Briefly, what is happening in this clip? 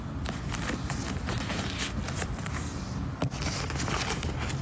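Scissors cutting paper and paper being handled: scattered snips, rustles and a few sharp clicks, over a steady low hum.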